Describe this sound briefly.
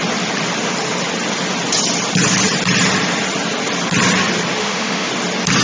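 A basketball bouncing on a gym floor: about seven separate thuds at uneven gaps.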